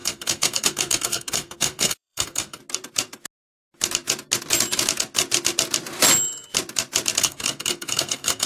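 Manual typewriter keys struck in rapid runs, several keystrokes a second, with short breaks between lines. A carriage-return bell rings once with a rasping slide about six seconds in.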